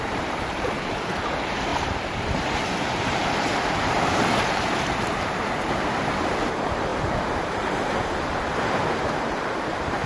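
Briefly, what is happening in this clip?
Sea surf washing onto a sandy beach, a steady rushing noise, with wind buffeting the microphone in low rumbling gusts.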